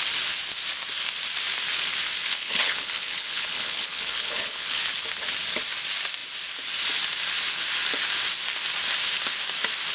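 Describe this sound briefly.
Onions and minced beef frying in ghee on a hot iron tawa.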